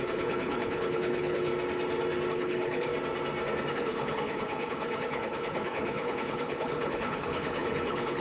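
24-inch Clausing Metosa engine lathe running, giving a steady mechanical whir with a constant hum.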